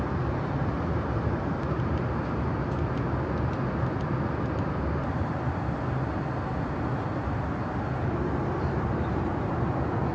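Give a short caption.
Steady cabin noise of a Boeing 787 airliner, an even rush of air and engine noise that does not change.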